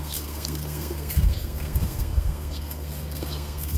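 Rustling of radish leaves and soil as ponytail radishes are handled and pulled by a gloved hand, with a few dull thuds about one and a half seconds in and around two seconds in.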